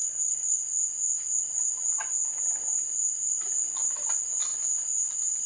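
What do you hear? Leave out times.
Crickets trilling at night in a continuous, steadily pulsing high chorus.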